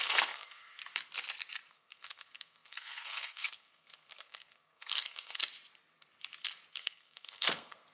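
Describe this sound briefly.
Plastic food packaging being handled: a plastic tray and container of a meal kit opened and sealed plastic sachets moved about, in an irregular string of crackles and rustles.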